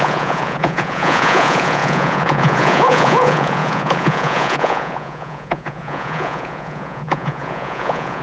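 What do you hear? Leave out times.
Shallow surf washing in, with a stick slapping the water's surface in sharp, irregular strikes: fishermen beating the water to imitate leaping mullet and call dolphins.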